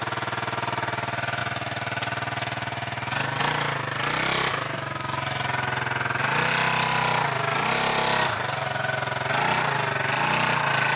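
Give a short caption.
2003 Suzuki Eiger 400 ATV's single-cylinder four-stroke engine idling.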